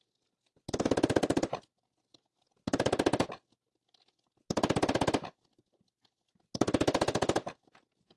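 Rapid bursts of hammer blows on a stainless steel window channel set over a 3D-printed PLA forming die, straightening out a bent section. There are four bursts of many quick strikes, each about a second long, with short pauses between.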